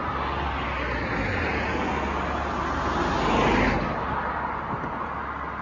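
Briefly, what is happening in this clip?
Road traffic on a dual carriageway beside a cycle path, with wind rumble on a camera moving with a bicycle.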